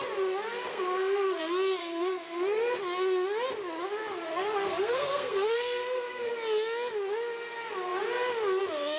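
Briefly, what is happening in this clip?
Ferrari Type 056 2.4-litre naturally aspirated V8 of a Sauber C32 Formula 1 car, revved hard during donuts, its pitch rising and falling rapidly over and over as the rear tyres spin and smoke.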